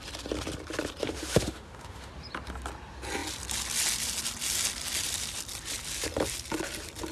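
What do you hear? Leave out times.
Cardboard box and packing paper being handled: paper rustling and crinkling, with light knocks of cardboard.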